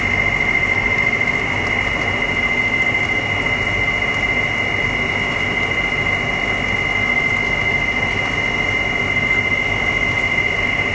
Sound effects > Other mechanisms, engines, machines
Máy Xoáy Đậu Nành - Machine To Fu Bean
Machine for make tofu. Record iPhone 7 Plus smart phone. 2025.01.28 06:16
tofu, machine